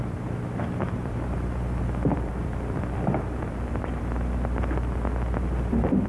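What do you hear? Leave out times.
Steady low hum and faint scattered crackle of an old film soundtrack.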